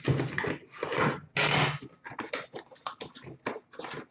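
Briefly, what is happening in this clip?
A cardboard hockey card box being slit and torn open, and the metal tin inside slid out, set down and its lid lifted off: irregular scraping, rustling and knocks with short pauses.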